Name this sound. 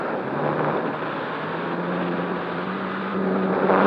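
model aircraft motor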